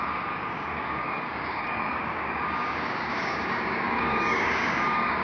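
Steady hiss of distant town background noise, likely traffic, with a few faint short beeps now and then.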